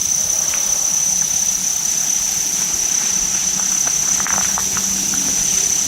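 Steady high-pitched trill of insects in the woods, faint. A few faint ticks about two-thirds of the way through.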